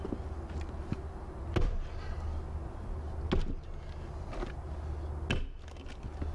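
Sledgehammer striking a steel splitting wedge set in a log round: three sharp metal-on-metal blows, roughly two seconds apart.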